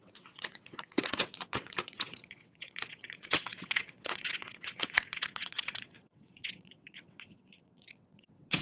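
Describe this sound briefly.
Printed candy-wrapper paper crinkling and rustling in the fingers as milk candies are wrapped and the ends twisted.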